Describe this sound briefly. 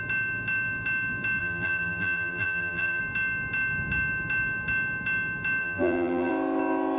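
Railroad grade crossing bell ringing steadily in rapid strokes, while the horn of the approaching BNSF train's lead locomotive, a GE Tier 4 Evolution-series unit, sounds two long blasts and one short one.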